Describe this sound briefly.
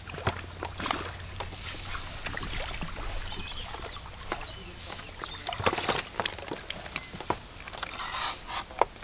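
A hooked fish splashing and thrashing at the surface as it is drawn in on a pole.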